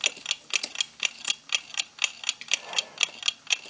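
A mechanical clock ticking steadily, about four ticks a second.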